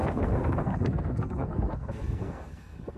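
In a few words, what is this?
wind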